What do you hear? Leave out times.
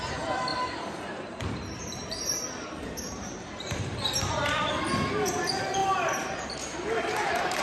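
Basketball bouncing on a hardwood gym floor, a few irregular thuds, with sneakers squeaking on the court and the sound echoing around the hall.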